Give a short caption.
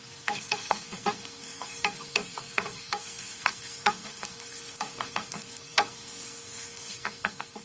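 Diced chicken with onion and green chilli sizzling in oil in a frying pan while a wooden spatula stirs it, scraping and tapping against the pan.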